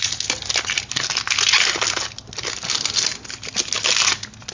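Crinkling and rustling of a foil booster-pack wrapper and trading cards being handled, with small irregular crackles and clicks.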